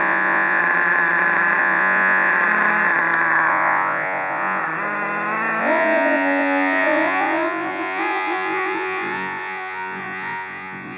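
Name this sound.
nitro RC engine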